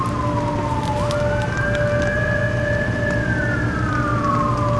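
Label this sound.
siren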